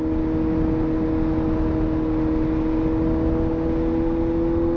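Suzuki GSX-S750's inline-four engine pulling under steady throttle in fourth gear, its note holding level and creeping up only slightly as the bike gains speed. Wind rumble runs underneath.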